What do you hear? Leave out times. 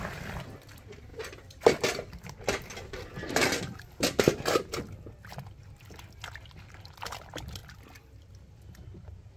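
Water being poured and splashed.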